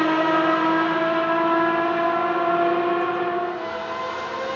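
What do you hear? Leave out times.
A racing car's engine at full throttle on track.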